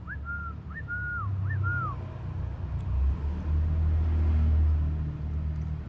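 A person whistling a repeated call to the puppies, three short whistles in the first two seconds, each jumping up and then held and falling away. After that a low rumble, loudest about three to five seconds in.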